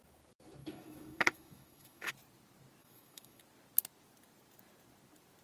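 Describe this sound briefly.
Small brass and copper torch parts clicking and tapping against each other as they are handled and threaded together: a few scattered light clicks.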